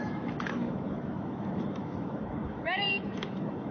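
Color guard drill practice: a cadet shouts a short drill command about three seconds in, its pitch rising. A couple of sharp knocks from the rifles and flagstaffs being moved come with the movements, over steady outdoor background noise.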